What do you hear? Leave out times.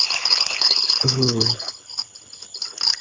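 Fishing reel clicking rapidly as a hooked fish is reeled in.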